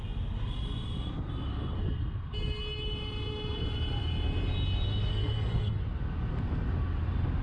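Motorcycle riding through road traffic, its engine and wind a steady low rumble as it speeds up, with vehicle horns honking. One long honk lasts about three seconds, starting about two and a half seconds in.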